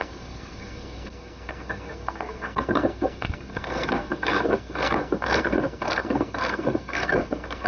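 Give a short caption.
Pendulum wall clock being wound with its crank key.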